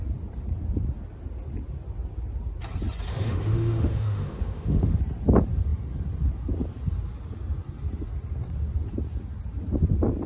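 A car driving past on the street. Its rushing sound swells about two and a half seconds in and fades over the next two seconds, over a steady low rumble.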